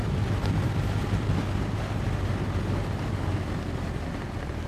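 BMW R1250R's 1254 cc boxer twin running steadily in third gear, heard from the rider's seat mixed with wind and road rush. The engine note eases slightly as the bike slows.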